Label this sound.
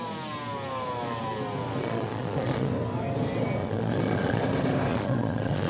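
motorcycle engine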